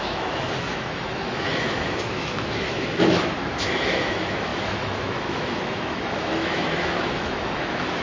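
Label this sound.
background noise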